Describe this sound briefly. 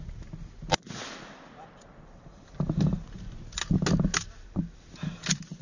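M4 carbine fired in single shots: scattered shots with pauses between them.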